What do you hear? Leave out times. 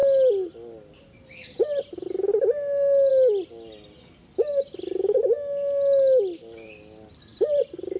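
A three-month-old puter pelung (domestic ringneck dove) cooing over and over.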